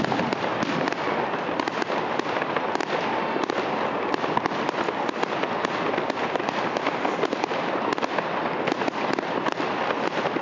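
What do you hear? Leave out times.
Aerial fireworks display, a dense, unbroken run of crackling and popping shell bursts one after another.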